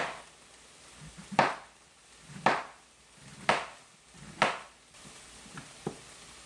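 Chef's knife cutting through yellow squash and striking a plastic cutting board: five sharp chops about a second apart, then a few lighter cuts near the end.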